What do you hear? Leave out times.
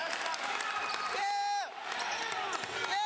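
Basketball being bounced on a gym court amid voices.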